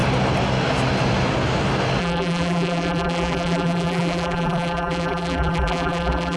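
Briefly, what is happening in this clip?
Dash 8 turboprop taxiing with both engines running: a steady low propeller hum over a wide rush of turbine and propeller noise.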